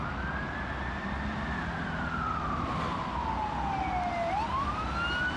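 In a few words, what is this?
siren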